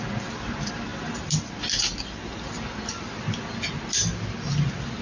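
Pair of scissors snipping, a handful of faint, sharp snips at uneven intervals.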